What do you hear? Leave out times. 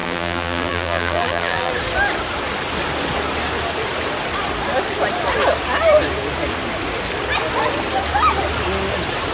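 Steady rush of water running down the water slides and pouring out of the slide exits into the pool, with faint voices of people around the pool.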